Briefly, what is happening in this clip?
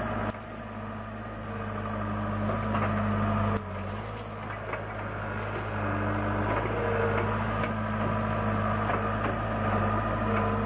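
John Deere skid steer loader's engine running under load, rising and dipping as it works. Over it come scattered sharp cracks and snaps of brush and small trees being torn out by its tree-puller grapple.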